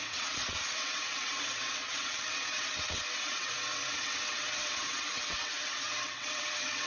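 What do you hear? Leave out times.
Large Tesla coil firing, its sparks striking a performer in a metal Faraday suit.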